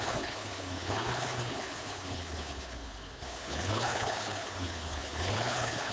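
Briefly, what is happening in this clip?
Audi A1 Sportback petrol engine.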